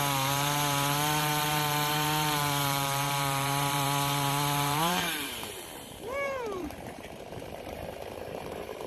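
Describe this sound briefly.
Two-stroke chainsaw revving up and held near full throttle while cutting wood, its pitch dipping slightly now and then under load.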